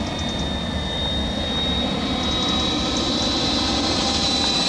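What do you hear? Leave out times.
69 mm electric ducted fan (Wemotec Minifan on a Typhoon 2W20 motor) of an RC F-104 Starfighter model jet whining high in flight.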